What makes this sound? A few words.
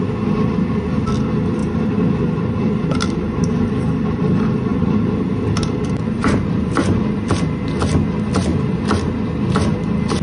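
cooking pot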